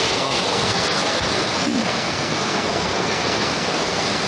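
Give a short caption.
Steady, loud rushing of water.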